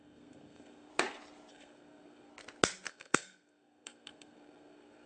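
Long-necked utility lighter clicking as its trigger is pulled to light a tealight: one sharp click just over a second in, then a quick run of three clicks about three seconds in. A faint steady hum sits underneath.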